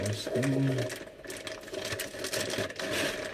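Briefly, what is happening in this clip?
A plastic mailer bag crinkling and rustling in irregular crackles as hands pick at it and tear it open. A steady faint hum runs underneath.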